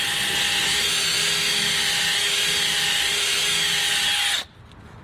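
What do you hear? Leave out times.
Cordless DeWalt drill running steadily under load, boring a bolt hole through a rubber snow deflector into a snow plow blade.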